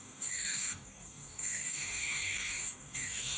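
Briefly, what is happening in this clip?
Electric nail drill grinding a large 3D charm off a nail.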